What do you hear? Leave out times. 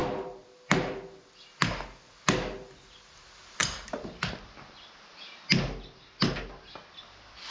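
Hammer blows on a steel bolt set through a wooden wagon bunk and stringer, about nine strikes at an uneven pace, some with a short metallic ring: the bolt is being driven out of hardwood it fits tightly.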